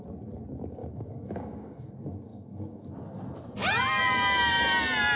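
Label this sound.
rumble and scream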